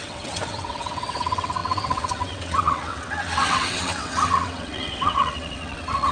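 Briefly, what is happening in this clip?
Birds calling.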